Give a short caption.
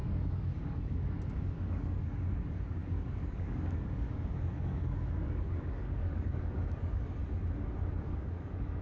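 Car driving at freeway speed, heard from inside the cabin: a steady low rumble of tyres and engine.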